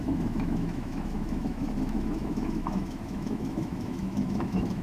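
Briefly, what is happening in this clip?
A slow-moving train of preserved electric multiple unit coaches rolling past during shunting: a steady low drone, with a few sharp clicks from the wheels on the track.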